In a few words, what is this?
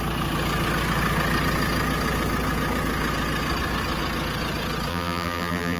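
backhoe engine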